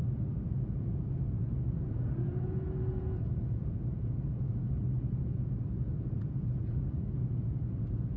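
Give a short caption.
Airbus A330-300 cabin noise heard from a seat over the wing in flight: the steady low drone of its Rolls-Royce Trent 700 engines mixed with airflow noise.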